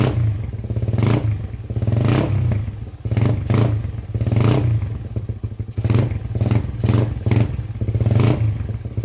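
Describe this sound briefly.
Underbone motorcycle engine with a reground racing camshaft, heard at the exhaust.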